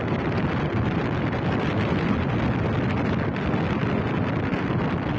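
Steady, loud wind rushing over the microphone of a moving vehicle, mixed with its engine and road noise.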